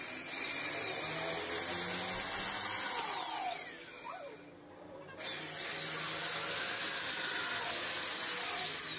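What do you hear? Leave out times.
Electric hand drill boring a row of small holes into the edge of a willow cricket bat blade.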